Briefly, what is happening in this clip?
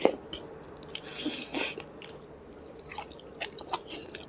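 Close-miked eating: a man biting into and chewing deep-fried puri, with scattered sharp crunches and crackles.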